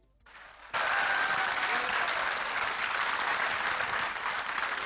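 Seated audience applauding: after a moment of near silence, the clapping swells in and is in full about a second in, then carries on steadily.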